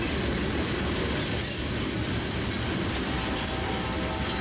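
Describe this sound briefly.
Freight train's diesel locomotive horn sounding for the grade crossing.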